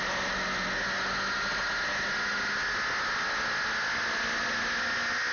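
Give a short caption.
Sport motorcycle engine running hard at high revs on a race track.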